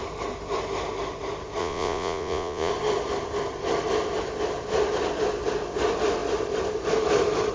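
Narrow-gauge steam locomotive working, its exhaust chuffing in an even beat of about three a second, growing louder near the end as it draws closer.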